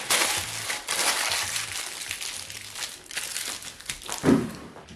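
Aluminium foil crinkling and crumpling in repeated bursts as it is folded and pressed tightly around a squash by hand, dying down near the end, with a duller thump about four and a half seconds in.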